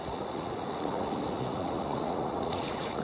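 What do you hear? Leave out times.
Sea water washing and splashing against the hull of a sea kayak moving through choppy sea, with scattered small splashes.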